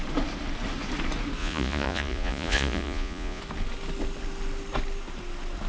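A mountain bike ridden over a rough, rocky dirt trail, heard from a camera on the bike or rider: heavy wind rumble on the microphone, tyre and trail noise, and sharp rattles and knocks as the bike hits rocks. A steady hum comes in about two and a half seconds in.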